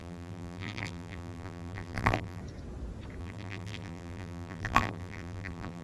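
Cat eating from a shallow wooden dish, crunching dry food: faint, irregular little clicks, with two louder clicks about two seconds and five seconds in.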